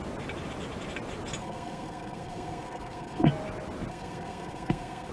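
A single sharp metallic clank with a brief ring about three seconds in, as steel workshop parts are handled; a few faint light taps before it and a softer knock after it.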